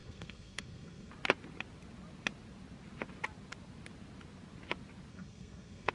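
A dozen or so sharp, unevenly spaced clicks and taps over a faint steady low background.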